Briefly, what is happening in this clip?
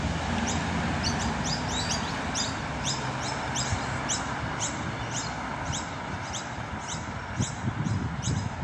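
Outdoor traffic noise.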